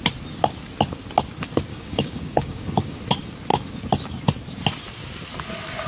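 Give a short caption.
Food being chopped or pounded by hand.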